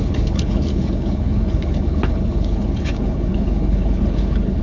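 Steady low rumble inside a parked car's cabin. A few faint mouth clicks come from biting and chewing a deep-fried mozzarella stick.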